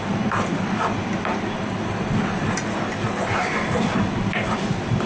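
Plastic spoon stirring a thick, simmering potato kheer in a nonstick pan, with a few light clicks of the spoon against the pan, the loudest near the end, over a low steady hum.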